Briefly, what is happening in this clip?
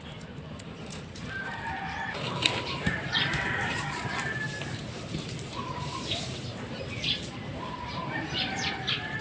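Nylon fishing line being pulled and handled, a soft rustle with scattered light clicks.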